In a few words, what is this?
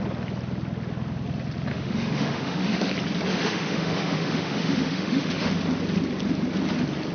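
boat motor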